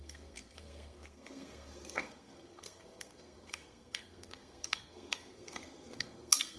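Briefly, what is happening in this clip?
Plastic spoon stirring kibble through raw egg in a ceramic bowl: irregular light clicks and taps of spoon and kibble against the bowl.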